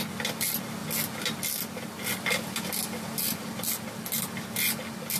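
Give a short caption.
Hand ratchet wrench clicking in short strokes while loosening engine bolts.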